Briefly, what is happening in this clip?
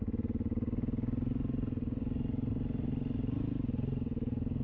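Beta 500 dirt bike's single-cylinder four-stroke engine running continuously under way, its pitch wavering a little up and down with the throttle.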